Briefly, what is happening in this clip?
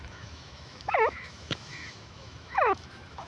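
Grey francolin (teetar) calling softly.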